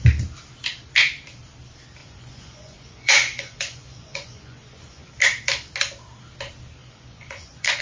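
Sharp clicks and knocks of AR-pattern shotgun parts being handled: a dull thump under half a second in, scattered single clicks, the loudest about three seconds in, and a quick run of four clicks near the end.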